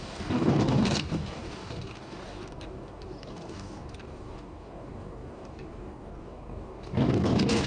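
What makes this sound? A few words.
rain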